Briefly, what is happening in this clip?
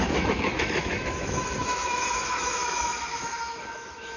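Freight train's boxcars rolling past close by, a loud steady rumble with the clatter of steel wheels on the rails.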